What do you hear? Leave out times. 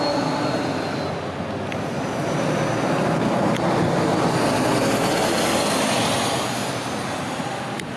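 Diesel city buses running.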